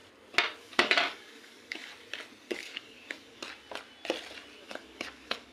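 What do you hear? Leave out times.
A small spoon stirring and scraping a damp, gritty baking-soda and citric-acid mix in a plastic bowl.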